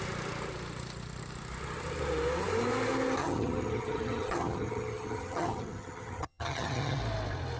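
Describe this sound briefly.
A dump truck's diesel engine running while its tipper bed unloads soil.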